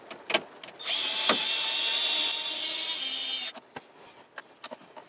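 Small cordless drill/driver running steadily for about two and a half seconds, driving a screw into the dash trim, with light plastic clicks and knocks before and after.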